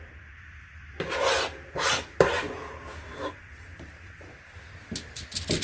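Spoon scraping thick no-bake cookie mixture of oats and chocolate: a few rasping strokes about one and a half seconds in, then a quick run of scrapes and taps near the end.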